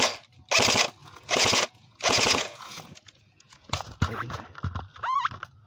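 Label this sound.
airsoft gun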